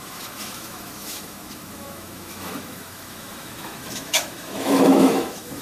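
Cut dahlia stems and leafy foliage rustling as they are handled and pushed into a vase arrangement, with a sharp click just before a louder, second-long rustle of leaves near the end.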